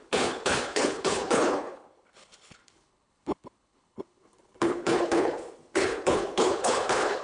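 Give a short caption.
Claw hammer nailing a small wooden box together.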